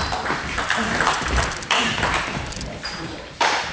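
Table tennis rally: the ball clicking off the bats and the table in quick succession, stopping about three seconds in.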